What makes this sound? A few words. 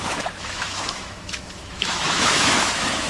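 waves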